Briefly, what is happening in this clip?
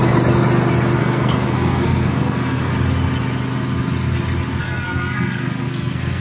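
Cub Cadet Ultima zero-turn mower's engine running steadily with its cutting deck engaged, growing fainter as the mower drives away.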